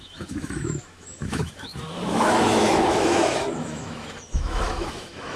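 Brown bear growling and roaring: short low grunts, then one long rough roar in the middle, followed by a short deep thump.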